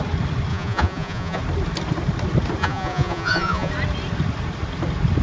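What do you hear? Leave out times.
Low, steady rumble of a recovery truck's engine driving its crane as it lifts a heavy truck, with a few sharp clicks and birds chirping now and then.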